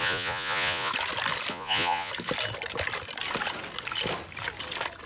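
Hands squishing and mixing raw chicken pieces with sliced onion and spices in a metal pot, marinating the chicken for biryani: irregular wet squelches and clicks, thinning out near the end.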